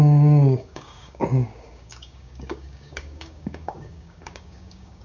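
A man's long, wordless voiced sound, sinking slightly in pitch, that cuts off about a second in, followed by a short grunt. After that come only faint scattered taps and clicks of hands moving and touching while signing.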